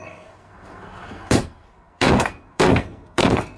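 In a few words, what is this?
hammer on anvil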